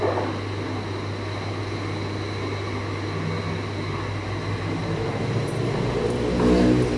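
A steady low hum, joined from about three seconds in by an engine-like drone that grows louder and is loudest near the end. There is a brief knock just after the start.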